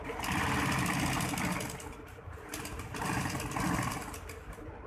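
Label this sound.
sewing machine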